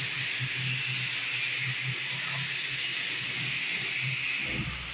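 A steady hiss with a low hum beneath it, and a brief low rumble shortly before the end.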